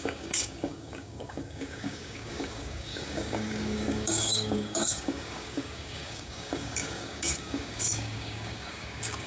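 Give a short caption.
Steel fork clinking and scraping against a stainless steel plate as noodles are picked up: scattered sharp clicks.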